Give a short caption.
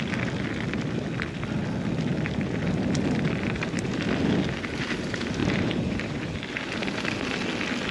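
Mountain bike ridden fast down a rough trail, heard through a GoPro's microphone. Wind on the mic and tyre noise make a constant rush, with many small clicks and knocks from the bike over the ground.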